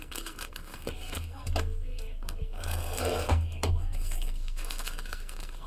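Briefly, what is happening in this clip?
Silver foil wrapper crinkling and rustling as a trading card is unwrapped by hand, in scattered short rustles with a few sharp clicks.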